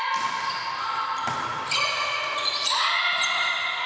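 Volleyball being struck sharply a few times during a rally in a sports hall, with players shouting and calling out over it.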